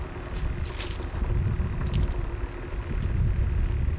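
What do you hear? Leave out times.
Wind buffeting the microphone: a low, gusting rumble that rises and falls.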